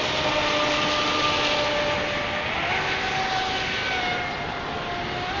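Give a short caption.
Brushless electric motor of a Traxxas Spartan radio-controlled speedboat, running on a 6-cell LiPo pack, whining as the boat runs across the water.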